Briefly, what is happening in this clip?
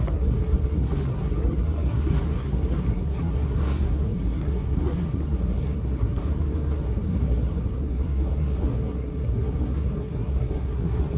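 Cabin noise of an Embraer E190 on its landing roll.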